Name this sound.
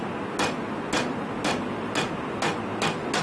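cleaver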